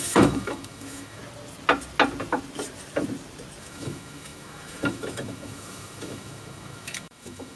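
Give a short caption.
Irregular metallic clicks and knocks from a socket-extension stack and universal joint turning the threaded rod of a homemade bushing press, as a rubber silentbloc is pressed into the upper control-arm mount of a Jeep Dana 30 front axle.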